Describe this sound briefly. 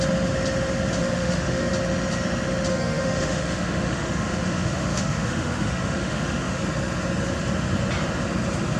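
Kobelco SK200 hydraulic excavator's diesel engine running steadily under working load.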